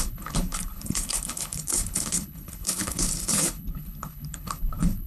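Packing tape being peeled and plastic packaging crinkling as a toy figure is unboxed, in a run of short, irregular crackles and snaps.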